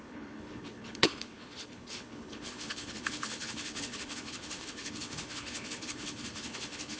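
A seasoning shaker shaken over diced raw potatoes, a fast, even rattle of about ten shakes a second from about two and a half seconds in. It is preceded by a single sharp click just under one and a half seconds in.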